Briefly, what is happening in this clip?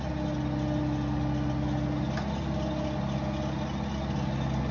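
Terex compact track loader's engine working under load as the loader forces its toothed bucket against a tree stump.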